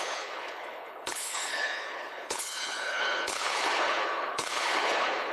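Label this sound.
pistol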